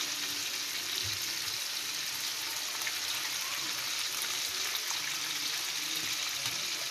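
Marinated chicken breast pieces shallow-frying in hot butter and oil in a pan: a steady sizzle with faint scattered pops.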